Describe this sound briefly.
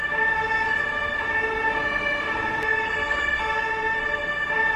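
Two-tone emergency vehicle siren, alternating steadily between a higher and a lower note.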